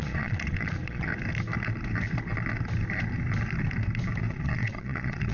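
Mountain bike climbing slowly over a rocky dirt track: the tyres crunch over loose stones and the bike rattles, giving a dense run of small clicks over a steady low rumble.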